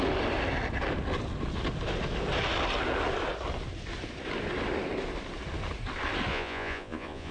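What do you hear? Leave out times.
Wind rumbling and buffeting on the microphone of a camera carried by a downhill skier. A hiss of skis on snow swells and fades with the turns.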